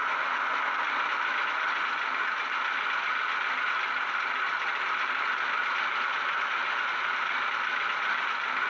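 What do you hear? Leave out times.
Recorded Class 08 diesel shunter engine from a DCC sound decoder, played through the model locomotive's small speaker, ticking over with the loco at a standstill.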